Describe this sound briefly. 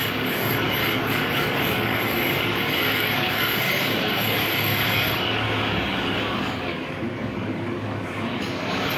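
Belt-driven wood lathe spinning a timber blank while a hand-held chisel cuts into it, a continuous rough scraping of steel on wood.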